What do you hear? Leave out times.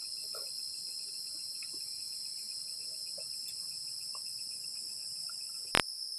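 Night-time chorus of crickets.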